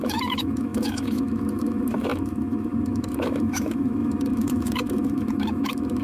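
Small clicks and rattles of cables and connectors being handled during wiring work, with a few brief squeaks, over a steady low hum.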